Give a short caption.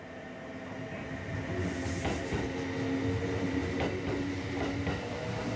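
Kintetsu electric train running on the line, its motor whine rising slowly in pitch over a low rumble, with wheels clacking over rail joints.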